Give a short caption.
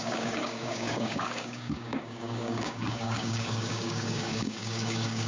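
Submersible water pump, wrapped in a filter bag, sucking water out of soaked stone wool grow medium: a steady motor hum under slurping and gurgling water.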